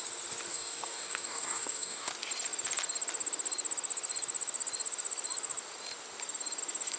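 High-pitched insect trill, steady and finely pulsed, with fainter evenly spaced chirps from other insects beneath it. The trill breaks off briefly about five and a half seconds in and then resumes.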